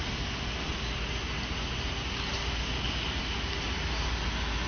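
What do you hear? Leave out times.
Steady outdoor background noise: a low rumble with an even hiss.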